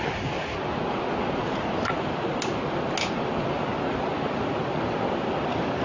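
Steady rush of a shallow stream flowing over stones, with three short, sharp clicks about two to three seconds in.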